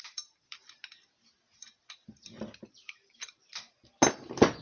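Light metallic clicks and clinks of adjustable wrenches handled on a brass ball valve while it is being unscrewed for disassembly, with two louder knocks near the end, half a second apart.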